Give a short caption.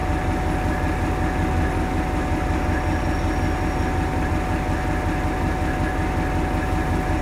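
The Hastings DEMU's English Electric four-cylinder diesel engine running steadily, heard from inside the driving cab: a deep, even rumble with a steady high tone over it.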